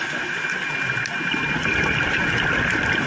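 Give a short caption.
Scuba regulator breathing heard underwater.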